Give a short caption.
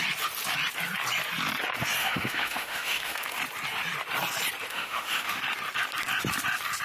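Dogs panting close by, in quick repeated breaths, with scattered sharp clicks.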